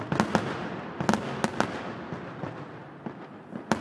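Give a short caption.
Fireworks display: aerial shells bursting in quick, irregular succession, each bang trailing off in a rolling echo.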